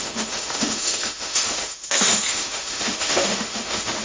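Ice cubes rattling and clattering as they are dropped into a container to make ice water, with a louder rush of ice about two seconds in.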